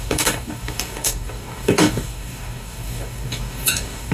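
Pincers levering the worn heel off a leather western boot: a handful of sharp clicks and cracks as the heel breaks away, the loudest about two seconds in, and a short high squeak near the end.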